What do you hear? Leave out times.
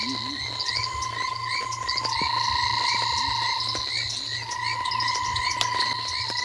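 A dense chorus of several frog species calling together. The loudest is a long, steady whirring trill, the call of the banded rubber frog, repeated over and over, with shorter rising calls from other frogs underneath.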